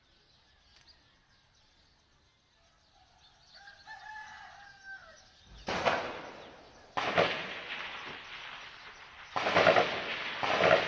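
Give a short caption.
Distant gunshots.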